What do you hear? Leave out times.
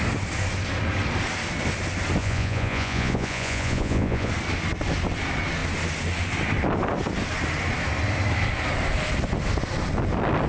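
Twin Mercury outboard motors running steadily at speed on a rigid inflatable boat, a continuous low hum under heavy wind buffeting on the microphone and the rush of the hull and spray through choppy waves.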